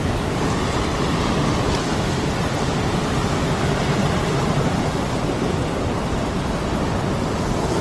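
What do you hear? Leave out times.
Steady wash of sea surf breaking on the rocks, with wind noise on the microphone.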